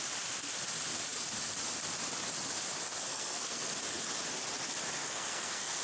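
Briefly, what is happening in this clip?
Sea waves washing over and around shoreline rocks: a continuous rush of splashing, foaming water that swells and eases.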